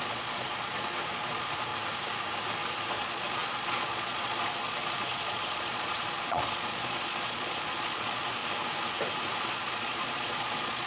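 Curry sauce sizzling steadily in an aluminium frying pan on a medium gas flame as it reduces, the oil separating and a crust forming at the edges. There is one sharp knock about six and a half seconds in.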